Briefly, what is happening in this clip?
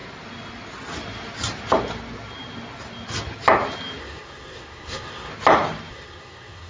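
Wide-bladed kitchen knife slicing peeled potatoes thinly on a wooden cutting board, each stroke ending in a sharp knock on the board.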